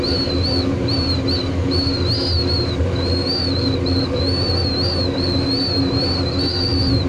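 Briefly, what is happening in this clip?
Amtrak Southwest Chief passenger train running on the rails.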